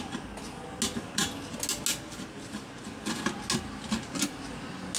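Screwdriver clicking and ticking against the rice cooker's white plastic base as its screws are backed out: scattered sharp clicks at irregular intervals.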